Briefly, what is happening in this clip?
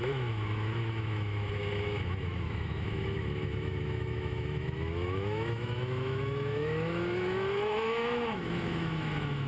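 Motorcycle engine heard from a camera on the bike, its revs rising and falling with throttle and gear changes.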